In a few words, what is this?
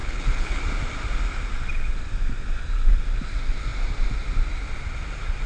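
ocean surf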